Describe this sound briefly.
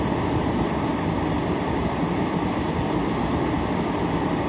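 Steady rushing noise inside the cabin of a car sitting at a red light, unchanging throughout.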